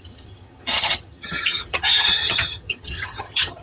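Noodles of spicy seafood noodle soup slurped from chopsticks in several short sucking bursts, with a few small clicks between them.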